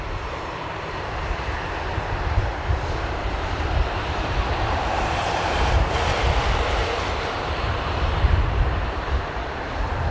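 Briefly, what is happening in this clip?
Boeing 737-800's CFM56-7B jet engines running at low power as the airliner taxis, a steady rush of engine noise.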